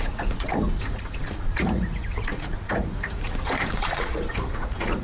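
Small waves lapping and slapping against the hull of a small jon boat in irregular strokes, about two a second, over a low rumble of wind. There is a louder splash about three and a half seconds in.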